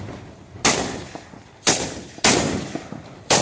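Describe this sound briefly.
Mascoli, small iron gunpowder mortars set in a row on the street, firing one after another as the fuse burns along the line.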